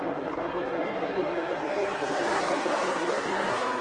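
A pack of NASCAR Cup stock cars running flat out together, their pushrod V8 engines blending into one dense wash of engine noise that swells and brightens in the middle as the field passes, then eases near the end.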